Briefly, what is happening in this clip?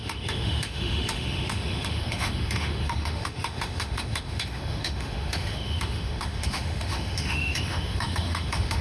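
Metal spatula clattering and scraping against a large flat metal tawa as ragda (pea gravy) is stirred and mashed.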